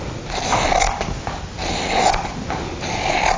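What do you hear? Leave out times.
Scissors cutting straight along a length of striped fabric.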